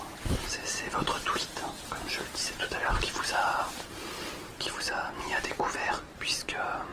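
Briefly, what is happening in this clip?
A man whispering in French in short phrases, with brief pauses between them.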